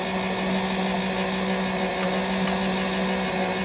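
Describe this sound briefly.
Steady low electrical hum from the N scale model railroad turntable turning with a locomotive on its bridge: one even tone with fainter overtones above it.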